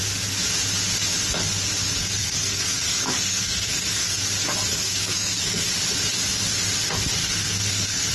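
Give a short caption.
Sliced beef and onions sizzling in a frying pan, stirred with a spatula that knocks and scrapes against the pan now and then in sharp clicks. A steady low hum runs underneath.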